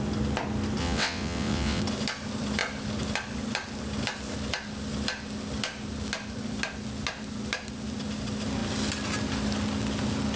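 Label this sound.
griddle spatula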